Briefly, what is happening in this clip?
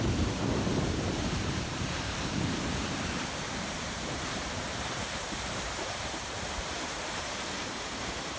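Waterfall on the Merced River rushing steadily over granite.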